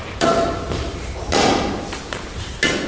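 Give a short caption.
Badminton rally.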